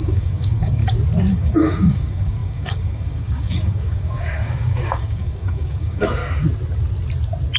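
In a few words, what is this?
insect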